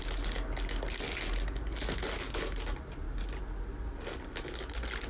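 Plastic packaging crinkling and rustling as it is handled by hand, in a run of quick crackles that eases off for about a second just past the middle before picking up again.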